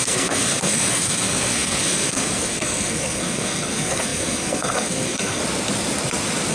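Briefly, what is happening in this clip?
Sliced onions frying in oil in a pan over a wood fire: a steady sizzle, with scattered sharp clicks and taps.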